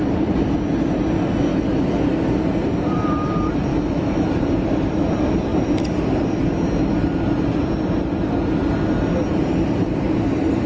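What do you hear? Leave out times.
Steady cabin noise inside an Airbus A320 on final approach: a constant rush of engine and airflow noise with a low drone.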